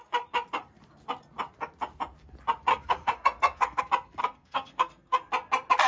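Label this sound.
chicken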